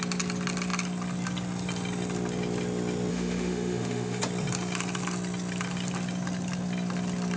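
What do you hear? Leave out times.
NEC EM rotary-disc capsule counting machine running: a steady motor hum with a low tone and its overtones, broken by scattered sharp clicks of softgel capsules dropping through the chutes into amber bottles.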